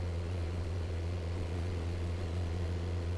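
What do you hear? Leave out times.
Piper PA-28 Archer 180's four-cylinder Lycoming engine and propeller droning steadily in cruise flight: an even, low hum that does not change.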